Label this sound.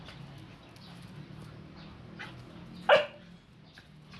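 dog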